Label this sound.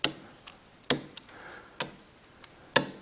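stylus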